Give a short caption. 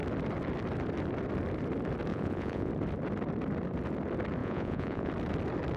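Strong wind buffeting the microphone: a steady low rumble with no breaks.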